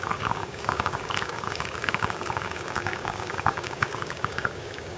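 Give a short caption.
Hot pine-needle tea trickling and dribbling from a camping pot into a steel mug, faint, with many small irregular crackling ticks.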